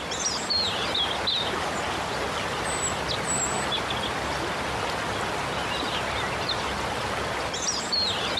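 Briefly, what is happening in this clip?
Background ambience track.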